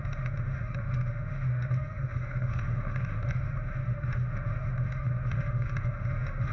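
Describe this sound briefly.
Steady, muffled rumble of a mountain bike's tyres rolling over a gravel track, mixed with wind on a GoPro HERO 3 in its waterproof housing, with small rattles and clicks from the bike and stones throughout.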